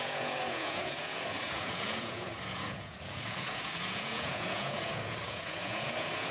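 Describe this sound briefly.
Several stock demolition derby cars' engines revving hard at once, their pitches rising and falling over one another, loud and continuous.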